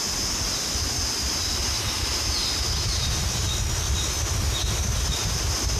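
Steady high-pitched insect chorus, with a few short bird chirps in the middle and wind rumbling on the microphone, stronger near the end.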